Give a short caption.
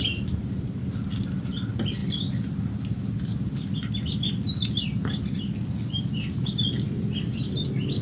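Small birds chirping over and over in short, scattered calls, with a few faint sharp clicks now and then as cats chew fish bones. A steady high hiss runs beneath.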